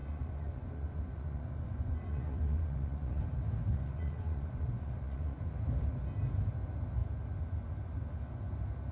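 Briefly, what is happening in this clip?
Cabin noise of a Mercedes-Benz Citaro C2 G articulated city bus under way: a steady low rumble of engine, drivetrain and tyres on the road, with no distinct events.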